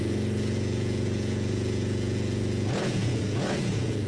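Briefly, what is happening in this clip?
Honda CBR1000RR inline-four motorcycle engine running steadily while the buggy is run through its gears with the rear wheels spinning freely off the ground.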